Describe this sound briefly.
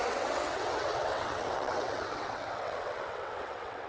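Airbus A350 jet rolling out on the runway just after touchdown, spoilers raised.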